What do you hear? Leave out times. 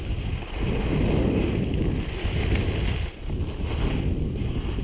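Wind buffeting the microphone of a ski bike speeding downhill, surging and easing, over the hiss and scrape of its skis on groomed snow.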